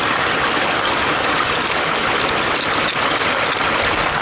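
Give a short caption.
Steady rushing of water flowing at a beaver dam.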